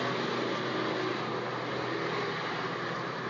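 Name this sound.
car engine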